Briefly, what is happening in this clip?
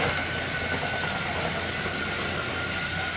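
Battery-powered Trackmaster toy train motors whining steadily, the pitch wavering slightly as the engines run around plastic track.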